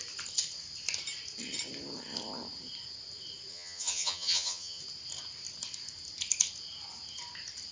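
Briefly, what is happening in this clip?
Cats eating dry kibble.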